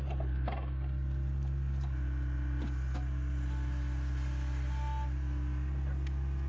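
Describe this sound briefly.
Engine of heavy construction equipment running steadily.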